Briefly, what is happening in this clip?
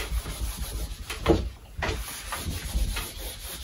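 Handheld eraser wiping a whiteboard: faint rubbing in irregular back-and-forth strokes.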